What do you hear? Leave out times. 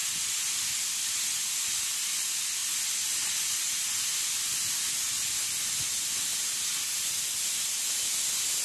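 Electric welding arc hissing steadily and loudly on the steel teeth of a loader bucket.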